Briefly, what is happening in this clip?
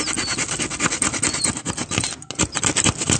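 A hard scraping tool scratching dried cement off the cracked glass of a solar panel in quick strokes, in several bouts with short pauses between them.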